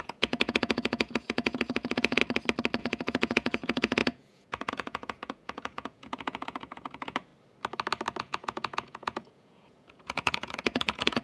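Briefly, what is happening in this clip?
Dareu EK75 75% mechanical keyboard in a plastic case being typed on.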